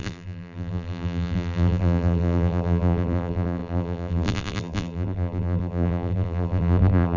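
Browning .30 caliber machine gun, converted to fire a propane-and-oxygen mix, firing rapid blank bursts: one ends just as the sound begins and another short burst of about half a second comes around the middle. Under the shots runs the steady rumble of the open car driving.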